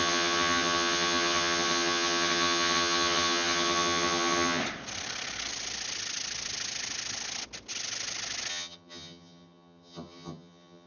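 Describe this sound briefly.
Wood lathe running with sandpaper held against the spinning maple blank: a steady motor whine under a loud sanding hiss.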